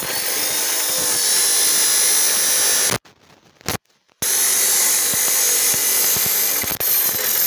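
Electric angle grinder with an abrasive cut-off disc cutting through a thin steel strip: a loud, steady grinding, with a brief break about three seconds in.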